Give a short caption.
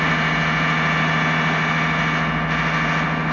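Fire engine's motor running steadily, a constant drone.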